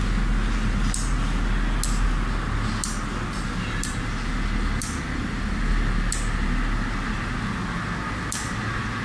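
Nine sharp single clicks from a small switch, about one a second at first and then further apart: the door-lock switch that turns the smart film's power on and off.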